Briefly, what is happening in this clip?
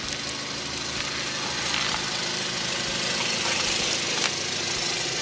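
Car engine running at low speed as a tyre rolls slowly over a row of toy fruits, with a few sharp clicks and cracks as they are squashed.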